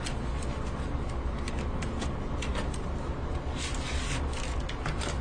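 Paper cards and their plastic packaging being handled on a craft table: faint scattered rustles and light taps, with a small cluster of them near the end.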